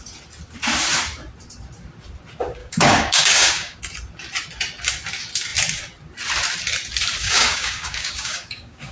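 Kitchen cleanup clatter: scattered clicks and knocks of things being handled and set down, with a loud sharp knock about three seconds in and brief rustling noises around it.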